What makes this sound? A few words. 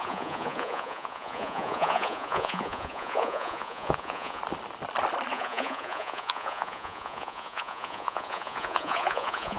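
paddle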